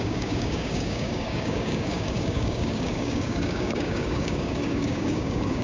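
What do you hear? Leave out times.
G-scale model freight train running on its track: a steady rolling rumble of wheels.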